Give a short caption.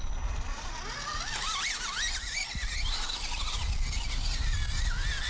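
Electric RC rock crawler's motor and gear train whining, the pitch wavering up and down as the throttle changes while it crawls over rock, over a steady low rumble.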